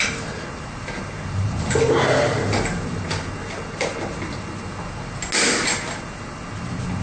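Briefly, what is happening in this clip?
Light metallic clinks of a chandelier's decorative chain and pliers as a chain link is worked open.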